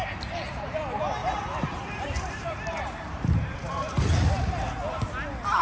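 Footballers shouting and calling to each other across a small-sided football pitch, heard from the sideline, with a couple of dull low thuds a little past the middle, the second the loudest sound.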